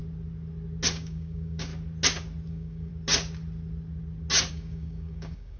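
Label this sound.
knife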